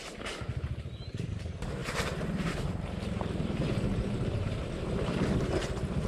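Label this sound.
motorcycle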